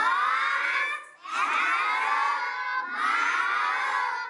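A class of young children chanting loudly in unison, counting aloud: three drawn-out calls, each about a second and a half long and falling in pitch.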